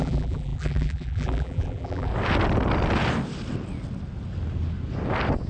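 Wind buffeting the microphone of the onboard camera on a Slingshot bungee ride, a steady low rumble with rushes of air that rise and fall several times as the capsule bounces and swings on its cords.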